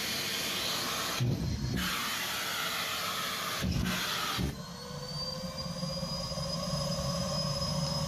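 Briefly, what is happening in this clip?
Henry Xtra vacuum cleaner running with a steady hiss and motor hum.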